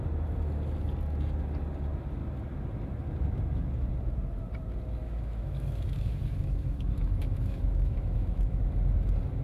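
Steady low road rumble and engine noise of a car driving, heard from inside the cabin.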